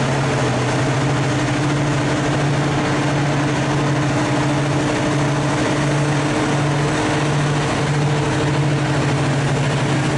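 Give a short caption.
Heavy diesel train engine running with a loud, steady low drone.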